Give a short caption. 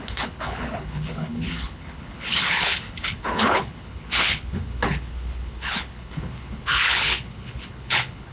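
Paint being applied to canvas in short scraping strokes, about a dozen brief rubs spaced irregularly, over a faint low room hum.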